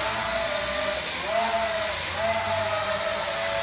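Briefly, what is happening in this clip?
HJ28 toy quadcopter's four small motors and propellers whining steadily and high, the pitch dipping and recovering several times as the throttle is eased for landing.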